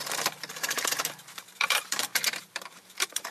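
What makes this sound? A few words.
drawknife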